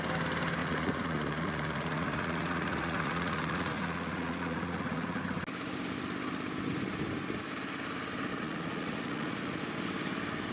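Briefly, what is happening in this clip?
Two-wheel tractor's single-cylinder diesel engine running steadily as it pulls a loaded trailer through deep mud; its note shifts a few times.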